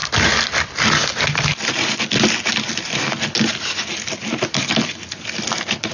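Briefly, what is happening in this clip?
Slime handling sounds.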